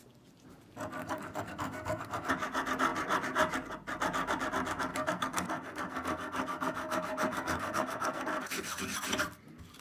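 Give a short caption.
Steel wire brush scrubbed rapidly back and forth over a rusty steel plane iron held in a vise.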